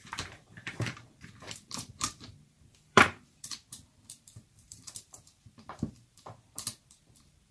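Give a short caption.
Irregular clicks, clacks and short rattles of an Edon 10-inch cordless chainsaw's metal bar and chain being handled and fitted to the saw body on a wooden table.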